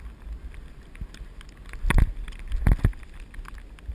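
Dog sled running over packed snow: a steady low rumble of runners and wind, broken by two sharp knocks about two and three seconds in as the sled jolts.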